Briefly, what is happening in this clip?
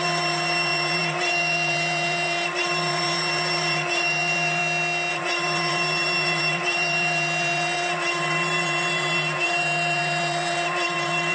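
CNC router spindle running with a steady high whine while its cutter mills a concrete curb mould pattern.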